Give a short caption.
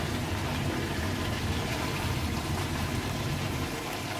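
Chicken, onion, capsicum and tomato frying in oil in a pan, a steady soft sizzle.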